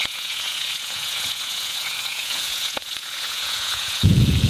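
Fish fillets and baby pak choy sizzling in hot olive oil in a frying pan: a steady hiss with scattered crackles and a couple of sharp clicks. About four seconds in, a low rumble of wind on the microphone joins in.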